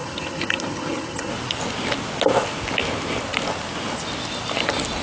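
A stirring utensil clicking and scraping against a glass beaker as sulfuric acid is mixed into powdered sugar: a few light, irregular clicks, the loudest about two and a half seconds in.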